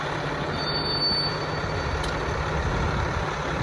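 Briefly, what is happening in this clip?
Diesel engine of a Brandt road-rail truck running steadily as it works along the rails pushing a cut of hopper cars, with a few knocks along the way.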